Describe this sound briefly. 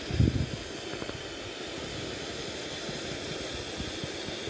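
Air hissing steadily out of the single tail valve of a matte vinyl inflatable as hands squeeze it down, with a couple of dull thumps from handling the vinyl.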